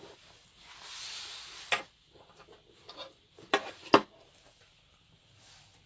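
Handling noise from rubber gas masks, their hoses and canvas bag: a brief rustle, then a few sharp clicks and knocks of the metal eyepiece rims and fittings, the loudest two about half a second apart past the middle.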